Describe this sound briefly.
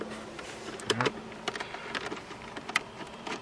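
Phillips screwdriver unscrewing a screw from a car's plastic centre-console side panel: scattered small clicks and ticks of metal on screw and plastic.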